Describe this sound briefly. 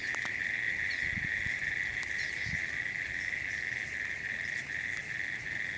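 A steady, shrill chorus of calling insects holding one high pitch.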